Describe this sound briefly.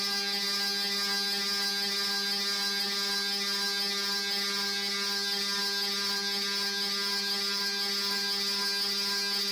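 Electric drive motor of an antenna near-field scanner gantry moving its carriage along the rails at a constant speed: a steady, even machine whine with a low hum underneath and a bright hiss-like high tone on top.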